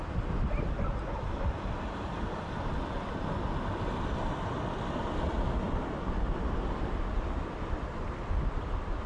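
Wind buffeting the microphone in gusts, with the steady wash of sea surf on a rocky shore behind it.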